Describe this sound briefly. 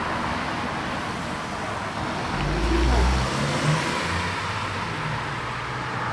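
Steady noise of road traffic on a city street.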